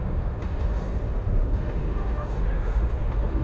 15:25 Brno, Lužánky
(remote microphone: AOM5024/ IQAudio/ RasPi2)